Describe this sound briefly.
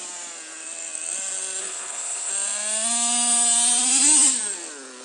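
Traxxas T-Maxx's TRX 3.3 nitro two-stroke glow engine idling and revving again and again as the RC truck accelerates and slows on grass. Its pitch climbs and falls with each burst of throttle, some long runs and some quick sharp blips, dropping back to a steady idle in between.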